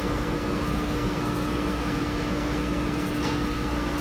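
Steady room air-conditioning hum with a constant low tone and a low rumble underneath.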